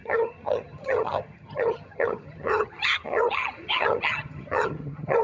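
A dog barking over and over, about three barks a second, the barks coming fastest in the middle.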